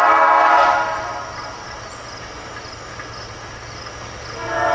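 Wolo model 844 four-chime air horn on an excursion train sounding its multi-note chord: one blast cuts off about half a second in, and after a pause of a few seconds the next blast begins near the end.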